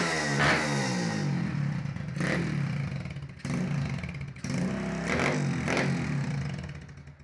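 A motorcycle engine bored out with a 190 kit, fed by a 26 mm carburettor and running on a ported head and cam, revved repeatedly at standstill through an aftermarket muffler, its pitch climbing and dropping with each twist of the throttle. The sound fades out near the end.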